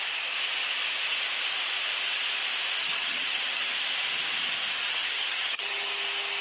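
Steady rushing air noise inside a Gulfstream G-IV jet's cockpit in flight. About five and a half seconds in it breaks off for an instant and comes back with a faint steady hum added.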